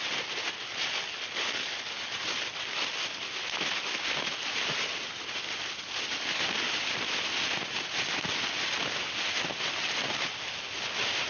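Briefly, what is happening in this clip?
Rustling and crinkling of gear and a bag being handled on dry leaf litter.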